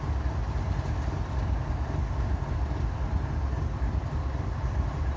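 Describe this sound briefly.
Steady low rumble of distant diesel locomotives running in a rail yard, with a faint steady engine hum over it.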